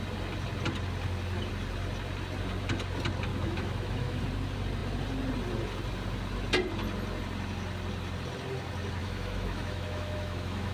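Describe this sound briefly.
Excavator's diesel engine running steadily under load, heard from inside the cab, with a whine that rises and falls as the boom and bucket move.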